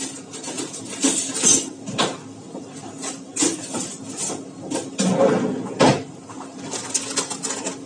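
Kitchen handling noise: dishes and utensils being moved, with scattered knocks and clinks, the sharpest about five and a half seconds in, over a steady low hum.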